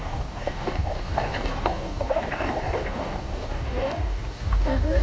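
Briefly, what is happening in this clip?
Double-bladed kayak paddles dipping and pulling through calm water, with small irregular splashes and drips off the blades.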